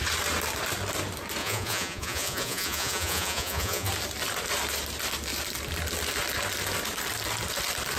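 Parchment paper crinkling and rustling as it is rolled and pressed around a sticky peanut butter and cereal mixture to shape a log, a dense run of small irregular crackles.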